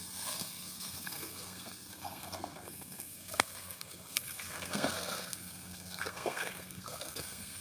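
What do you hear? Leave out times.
A person wading through shallow muddy water among tall grass: water sloshing and trickling, grass stalks brushing and rustling.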